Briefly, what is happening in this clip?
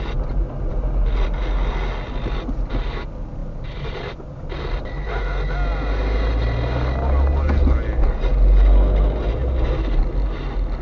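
Low engine and road rumble inside a moving car's cabin.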